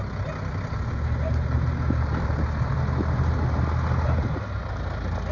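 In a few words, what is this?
truck engine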